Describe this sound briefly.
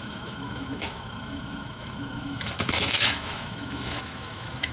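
Plastic parts of a Hot Wheels Power Lift Garage playset and a die-cast toy car clicking and clattering as they are handled.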